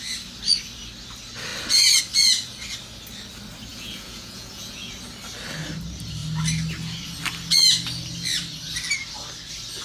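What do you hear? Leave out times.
Baby African grey parrot giving short squawks, a handful spread through with fainter chirps between, while held in a towel after having a swallowed syringe removed from its impacted crop.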